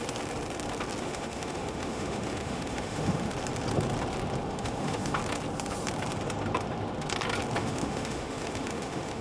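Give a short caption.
Light rain falling, with scattered drops landing in sharp little taps.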